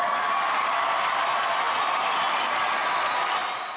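Audience applauding and cheering, starting to fade near the end.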